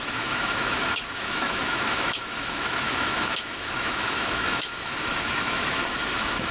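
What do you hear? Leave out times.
Chopsticks stirring and clinking in a small aluminium camping pot.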